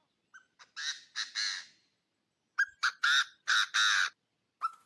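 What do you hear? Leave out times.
Chinese francolin calling, played as a trapping lure.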